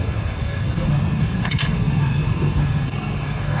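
Steady low background rumble with two sharp metallic clicks close together a little before the middle, a steel spanner knocking against metal.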